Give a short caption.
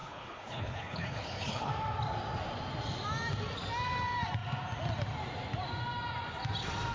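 Game sounds of a basketball being dribbled and bounced on a hardwood gym floor, with players and spectators calling out, echoing in a large hall.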